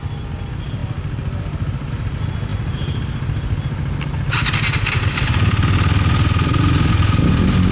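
Motorcycle engine idling with a steady low beat, most likely the KTM Duke 390's single-cylinder. About four and a half seconds in a hiss joins and the engine noise grows louder, with a brief rising-and-falling rev near the end.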